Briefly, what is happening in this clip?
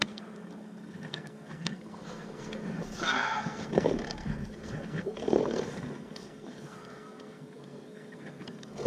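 Minn Kota Edge 45 bow-mount electric trolling motor running with a steady hum while the boat noses through shallow water.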